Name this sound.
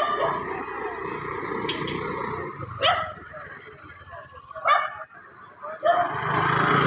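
dog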